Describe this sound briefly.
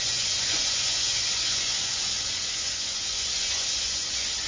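Whiting fillets deep-frying in a full pot of oil: a steady, loud sizzle with a few faint pops. Frying still this loudly is the cook's sign that the fish isn't done yet and needs a little longer.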